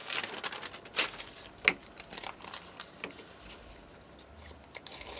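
Scissors cutting a sheet of thin deli paper, with the paper crinkling as it is handled and a few sharp snips, the loudest about one and a half seconds in.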